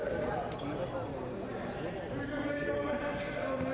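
Sneakers squeaking on a hardwood gym floor about five times, short high chirps, over the indistinct chatter of players and spectators echoing in a large gymnasium.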